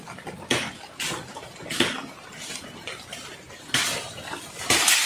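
Wooden poles knocking and clattering against each other as they are handled and laid across a stick frame: a few separate sharp knocks, then denser rustling and clatter near the end.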